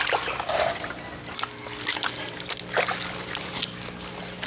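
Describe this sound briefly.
Wet mud being packed by hand and dug with a shovel: irregular wet slaps and sharp scrapes, over a steady low hum.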